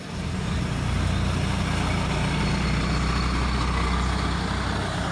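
Steady low rumble of a motor vehicle's engine, with a rise of traffic-like noise about three to four seconds in that then eases off.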